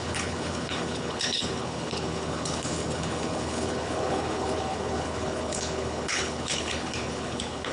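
Scattered light metal clicks and taps of a spanner and screwdriver on a valve rocker's adjusting screw and locknut, setting the tappet clearance on a Land Rover 2.25 engine, over a steady low hum.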